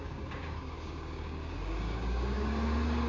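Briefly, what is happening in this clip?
Dennis side-loader garbage truck's diesel engine idling and creeping forward, with a few sharp clicks.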